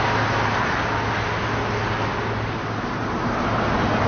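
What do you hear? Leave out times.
Highway traffic going by: a steady noise of tyres and engines that swells and eases as vehicles pass, with a low engine hum underneath.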